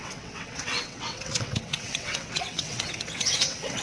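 Hunting dog on a leash moving about on concrete: scattered short clicks and scuffs.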